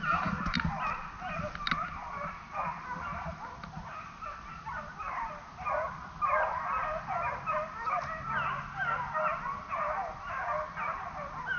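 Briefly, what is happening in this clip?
A pack of deer hounds baying together in a continuous chorus of overlapping calls while running a deer.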